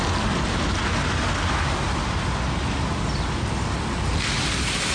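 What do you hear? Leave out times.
Cars passing on a wet road, tyres hissing on the water.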